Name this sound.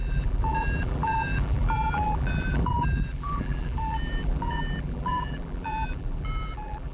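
variometer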